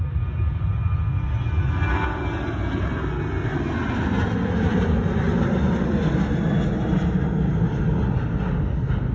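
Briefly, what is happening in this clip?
Boeing 737 jet airliner's engines at takeoff thrust as it lifts off and climbs past. The roar builds to a peak and its pitch drops as the aircraft goes by.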